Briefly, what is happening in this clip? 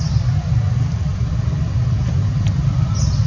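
Outdoor ambience: a steady low rumble with faint, high-pitched bird chirps and a few sharp clicks.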